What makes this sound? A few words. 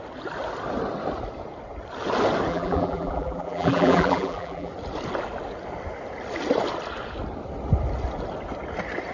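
sea waves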